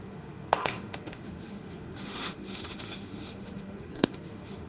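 Gram flour being tipped into a bowl: a soft pouring hiss, with a short knock of the bowl near the start and one sharp tap about four seconds in.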